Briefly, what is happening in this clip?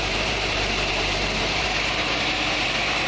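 Goodman central air-conditioner outdoor condenser unit running: a steady low hum under the even rush of its top discharge fan, swelling in loudness a couple of times.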